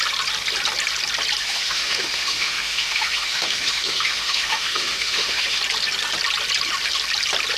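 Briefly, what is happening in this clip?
Water trickling steadily over a small stone cascade, with scattered light clicks.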